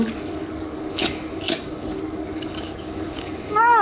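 Cardboard jewellery box being handled and opened: two sharp clicks of the lid and flap about half a second apart, then a short exclaimed "ooh" near the end.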